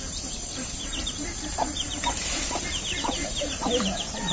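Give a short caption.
Chickens clucking on and off, with small birds chirping among them.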